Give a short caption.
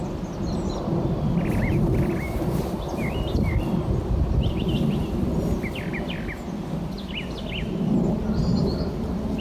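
Low, uneven rumble of a V-22 Osprey tiltrotor passing at a distance, slowly fading, with small birds chirping repeatedly over it.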